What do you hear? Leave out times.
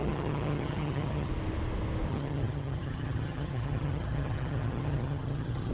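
Street traffic heard from a motorbike on the move: a steady low rumble of engine, wind and road, with passing vehicles and a few short horn toots.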